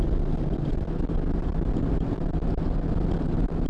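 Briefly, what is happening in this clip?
Bass boat's outboard motor running steadily at high speed, about 68 mph, with wind on the microphone.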